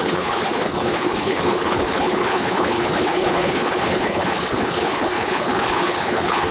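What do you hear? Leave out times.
Steady mechanical hum with hiss, running at an unchanging level with a few faint steady tones in it.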